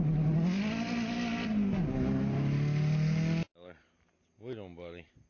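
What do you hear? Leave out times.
Car engine heard from inside the cabin while driving, its pitch rising and falling as it accelerates and eases off.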